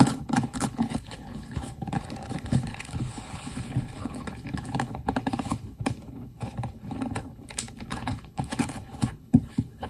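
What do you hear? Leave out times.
Fingers tapping, scratching and prying at the slots of a cardboard shoe box lid, trying to get a hard-to-open box open. The sound is a run of light, irregular clicks and taps.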